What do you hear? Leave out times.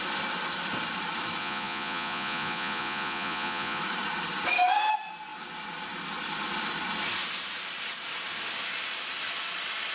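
GWR 57xx pannier tank steam locomotive with its cylinder drain cocks open, hissing steam steadily as it moves along the platform.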